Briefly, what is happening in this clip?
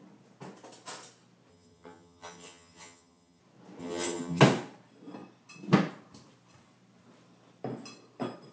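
Scattered clinks and knocks of a fork and ceramic plates on a dining table as a toddler handles his food.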